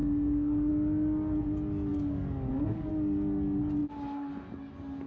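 Porsche 911 GT3 RS's naturally aspirated flat-six engine heard from inside the cabin, held at high, steady revs under load on track. Its pitch dips briefly and recovers near three seconds in. About four seconds in it becomes abruptly much quieter.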